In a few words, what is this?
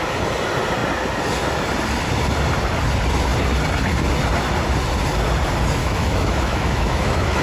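freight train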